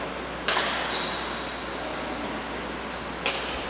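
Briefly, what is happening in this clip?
Badminton rackets striking a shuttlecock during a rally.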